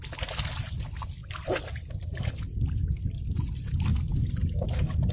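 Water trickling and dripping as wet, flooded rice stalks are pulled aside from a wooden canoe and a fish spear is lifted out of the water. Scattered small splashes and clicks sit over a low steady rumble.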